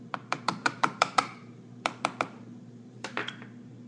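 A quick run of sharp, light clicks, about seven in just over a second, then two more and a few fainter ones near the end.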